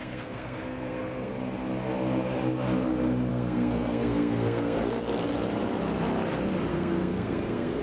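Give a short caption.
A motor vehicle's engine passing close by on the road.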